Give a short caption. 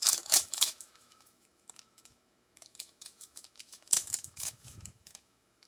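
Foil Pokémon booster pack wrapper being torn open by hand, with crinkling of the foil.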